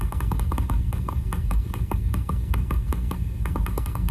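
Button on a clear phone case being pressed over and over, giving rapid, faint clicks at several a second: the tactile click of the button cover pressing the phone's button underneath.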